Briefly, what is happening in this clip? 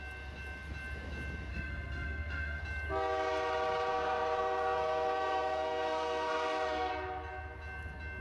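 Approaching Canadian Pacific diesel locomotive sounding its multi-note horn in two long blasts.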